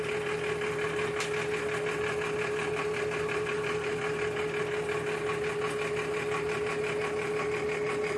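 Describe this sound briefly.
An LG washer-dryer combo with its top panel off running its cycle.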